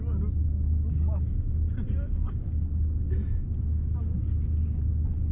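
Steady low rumble of a passenger minibus on the move, its engine and road noise heard from inside the cabin, with passengers' voices over it.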